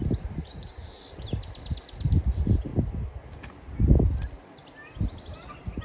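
Wind buffeting the microphone in irregular gusts, with small birds chirping in the background, including a quick run of chirps about two seconds in.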